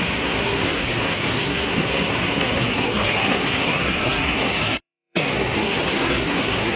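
Steady rushing outdoor noise by a river, with no distinct events; the sound cuts out completely for a moment about five seconds in.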